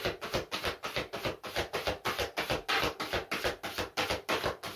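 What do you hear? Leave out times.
A deck of large oracle cards being shuffled overhand by hand: quick papery slaps and flicks as packets of cards drop onto the deck.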